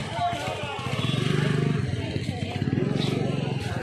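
People's voices talking over a motor vehicle engine running, a busy street-market mix.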